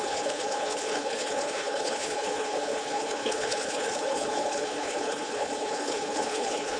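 Steady mechanical hum made of several fixed tones, with a fine fast rattle over it: the ferry's running machinery heard inside a passenger cabin.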